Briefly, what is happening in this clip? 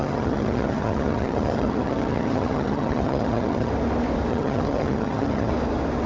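Ex-JNR KiHa 30 series diesel railcar running along the line, heard from inside its driver's cab: a steady diesel drone mixed with wheel and rail noise.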